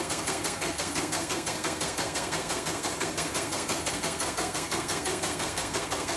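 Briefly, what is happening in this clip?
Portable computerized embroidery machine stitching a design: a rapid, even chatter of needle strokes.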